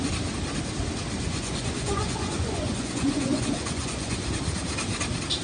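Pencil shading on sketchbook paper: a steady scratchy rubbing as an area is coloured in.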